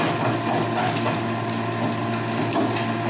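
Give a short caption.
Red Rhino mini jaw crusher running with a steady engine drone while crushing stone and masonry rubble.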